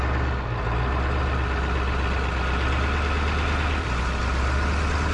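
A 1996 Ford F350's 7.3 Powerstroke V8 turbodiesel idling steadily, heard from outside the truck, with a steady hiss over the low engine hum.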